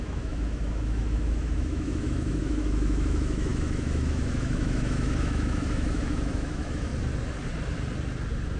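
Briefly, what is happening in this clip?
Motor vehicle engine running close by in the street.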